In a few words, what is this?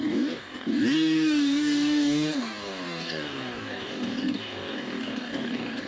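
dirt bike engine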